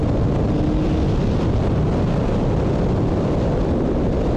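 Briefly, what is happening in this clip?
Heavy wind rush on the microphone while riding a Honda CBR600 sport bike at speed.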